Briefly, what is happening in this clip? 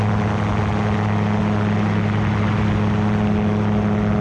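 Multirotor drone's motors and propellers buzzing steadily as it flies.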